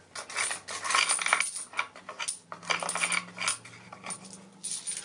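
Coins clinking and rattling in the birdhouse's wooden donation box as it is handled, in a few jingling bursts with pauses between them.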